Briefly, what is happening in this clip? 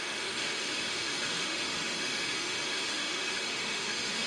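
Steam hissing steadily from the standing SP&S 700, a 4-8-4 Northern-type steam locomotive, as it vents steam around its front end.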